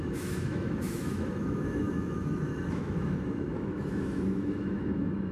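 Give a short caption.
Amtrak passenger cars rolling past on a station track under a covered train shed, a steady rumble of wheels on rail.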